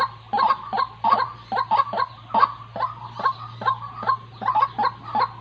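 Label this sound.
waterhen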